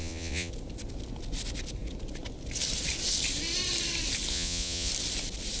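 A single short, faint bleat from the grazing flock of goats and sheep, about three and a half seconds in, rising a little and falling. Light rustling and clicks of brush in the first half.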